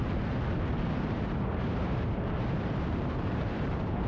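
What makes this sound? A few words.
wind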